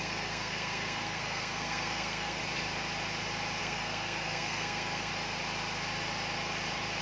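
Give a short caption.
Steady background hum and hiss, even in level, with no speech.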